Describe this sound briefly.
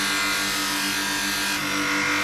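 Bench grinder running, a thin steel rod held against its spinning wheel: a steady motor hum under a hissing rub of metal on the wheel.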